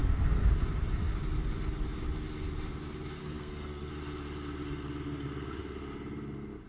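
Two-stroke jet ski engine running under way, its pitch dropping at the start as the throttle eases off, then running steadily at lower revs before the sound cuts off suddenly near the end.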